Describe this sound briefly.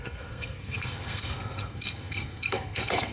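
Small metal clicks, clinks and scrapes of hand tools and axle hardware being handled while a dirt bike's rear wheel, brake and chain are fitted.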